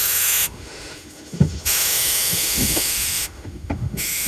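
Air hissing out of a Jeep's off-road tire through the valve in three bursts of about a second and a half, each starting and stopping abruptly: the tire being aired down for the trail.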